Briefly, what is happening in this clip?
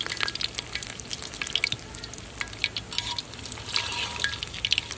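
Banana-batter sweets sizzling and crackling in hot oil in an aluminium karahi, with a slotted metal spoon stirring them and scraping against the pan.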